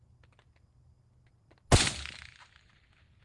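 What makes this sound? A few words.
rifle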